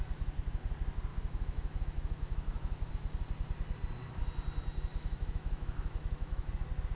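Wind buffeting a tiny keychain camera's microphone: a steady low rumble that flutters rapidly, with a faint thin whine above it.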